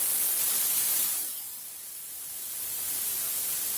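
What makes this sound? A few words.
air tool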